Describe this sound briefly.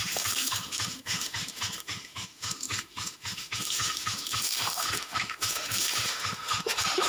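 Irrigation water trickling along earthen furrows between rows of vegetable seedlings, a steady low flow with small ticks and splashes.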